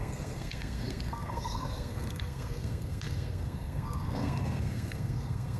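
Outdoor ambience: a steady low rumble with a short call repeating about every three seconds, a few faint clicks, and a brief louder rustle about four seconds in.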